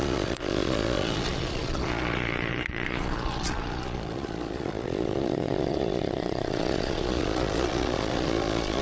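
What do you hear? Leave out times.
Aveta Ranger Max Explorer motorcycle engine running steadily while being ridden.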